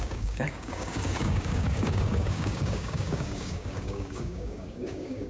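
Fancy pigeons flapping their wings and scuffling on artificial turf: a run of soft, irregular low thumps with one sharper tap about half a second in, quieter toward the end.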